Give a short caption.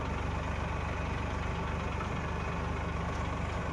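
Farm tractor diesel engine running steadily while the tractor drives across a field.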